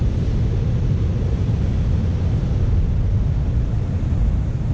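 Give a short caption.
Steady rush of a small waterfall cascading over rocks, with wind buffeting the microphone.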